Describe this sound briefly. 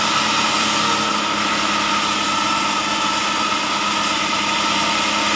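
Engine-driven vertical band sawmill running steadily, with a constant mechanical drone and several steady tones.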